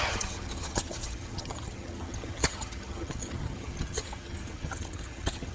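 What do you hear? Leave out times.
Close-miked eating: biting into and chewing a soft, crumb-coated cream cake.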